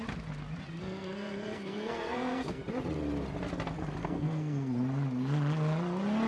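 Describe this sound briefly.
Cross-country rally car engine revving hard, its pitch climbing and dropping again and again through gear changes, broken by a few sharp cracks.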